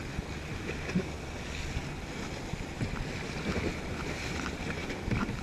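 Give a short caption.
Double-bladed kayak paddle dipping and splashing in choppy water, with water sloshing against the kayak's hull and a few sharper splashes. Wind buffets the microphone.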